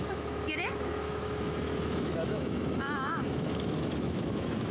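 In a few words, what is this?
vehicle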